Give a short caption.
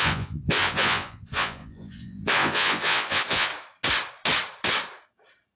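Hammer striking a galvanized iron sheet as its edge is beaten down over a wooden beam to bend it.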